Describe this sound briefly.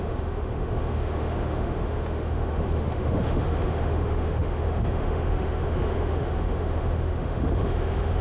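Honda scooter's engine running steadily at an even cruising speed of about 47 km/h, with wind noise on the microphone.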